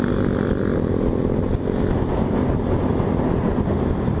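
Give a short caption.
Scooter engine running under way while riding, its pitch rising and falling with the throttle, with wind rushing over the onboard microphone.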